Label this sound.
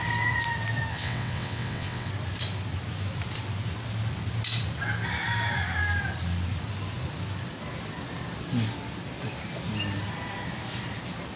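rooster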